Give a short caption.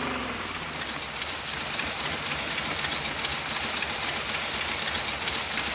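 Two Harley-Davidson panhead V-twin chopper motorcycles running as they ride in and pull up. The engines slow from a louder pass to a steady run.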